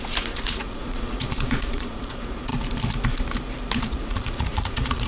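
Computer keyboard typing: a quick, irregular run of faint key clicks.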